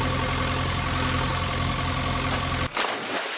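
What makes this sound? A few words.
splash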